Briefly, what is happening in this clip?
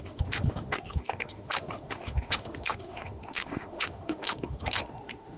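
A bare hand squishing and kneading curry-soaked rice and chicken on a plate, a string of short wet, sticky clicks.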